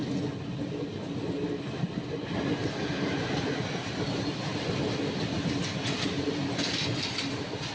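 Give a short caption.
Express passenger train running at speed, its wheels clattering over the rail joints under a steady rumble, heard from an open window inside the coach.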